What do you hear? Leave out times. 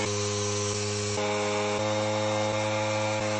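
Handheld power carving tool running steadily against wood, a hum with a hiss over it that shifts slightly in pitch a few times as the load changes.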